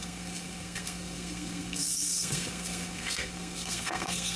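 Cardboard game cards handled on a wooden table. A short rustle about two seconds in as a card slides, then a sharp tap and a few light clicks and taps near the end as cards are picked up and set down.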